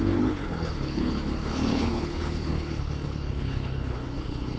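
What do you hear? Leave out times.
KTM 530 EXC's single-cylinder four-stroke engine running under way, its pitch rising and falling with the throttle.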